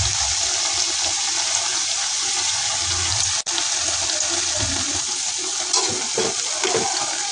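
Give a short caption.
Besan pakora batter deep-frying in hot oil: a loud hiss as the batter goes in, settling into a steady sizzle with scattered crackles and pops.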